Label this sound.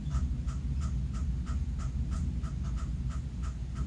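animal call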